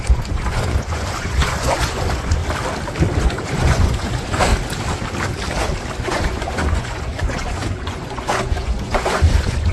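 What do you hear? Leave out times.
Wind buffeting the microphone in a steady low rumble, with small choppy waves lapping and slapping against a small rowboat's hull in scattered short splashes.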